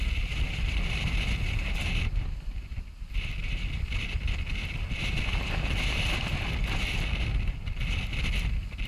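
Wind rumbling on the microphone over the rush of water and spray along the hull of a Class 40 racing sailboat heeled hard and sailing fast in a storm, with a brief lull about two and a half seconds in.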